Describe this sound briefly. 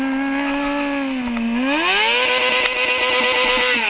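Sport motorcycle engine under stunt riding.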